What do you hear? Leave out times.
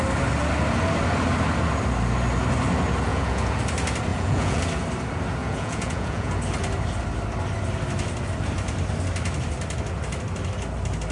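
Scania DC9 9-litre diesel engine heard from inside the bus, idling steadily with a low hum.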